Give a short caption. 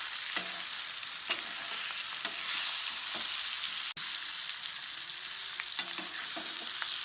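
Chicken pieces frying in masala and oil in a metal kadai, sizzling steadily. A metal spatula stirs and scrapes them.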